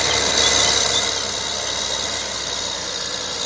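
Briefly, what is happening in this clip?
Cat 623E elevating (paddle) scraper loading: its diesel engine working steadily under load.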